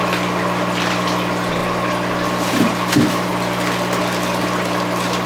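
Steady low electrical hum with a faint hiss. Two soft knocks come about halfway through, as a hand reaches into the cardboard box of packed fish bags.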